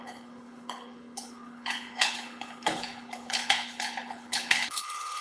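Hand-pumped jack on a car rotisserie being worked to lift it: a series of sharp metallic clicks and knocks, about two a second and unevenly spaced, over a steady low hum that stops near the end.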